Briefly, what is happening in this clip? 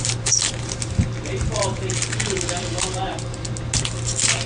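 Foil trading-card pack wrappers crinkling and cards rustling as packs are handled and opened by hand, with scattered light clicks and ticks.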